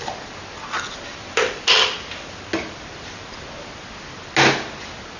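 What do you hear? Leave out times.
Sharp knocks and clatters of kitchenware handled on a hard countertop.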